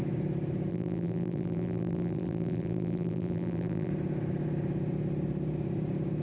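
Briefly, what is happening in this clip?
The nine-cylinder Pratt & Whitney R-1340 Wasp radial engine of a North American Harvard running steadily in flight, heard loud from inside the cockpit.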